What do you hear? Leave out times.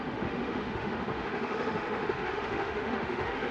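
Austerity 0-6-0 saddle tank steam locomotive approaching through woodland, a steady rumbling train noise that slowly grows louder.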